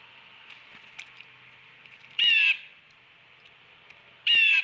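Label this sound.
blue jay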